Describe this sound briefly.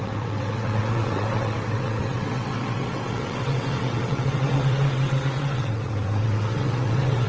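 Nissan Navara NP300 pickup engine running steadily under heavy load while it tows another pickup up a muddy slope on a strap.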